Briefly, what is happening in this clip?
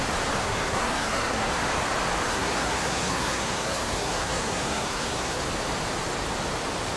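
Forest ambience.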